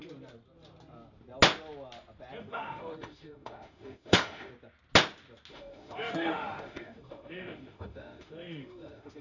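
.22LR rimfire rifle fired three times: one shot about one and a half seconds in, then two more close together under a second apart just before the middle. Sharp cracks over low background talk.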